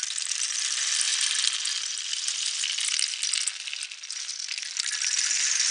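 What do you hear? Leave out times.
Wooden rain stick tilted slowly so its filling trickles down inside it, giving a long, gradual, sustained rain sound: a steady high hiss of tiny pattering grains.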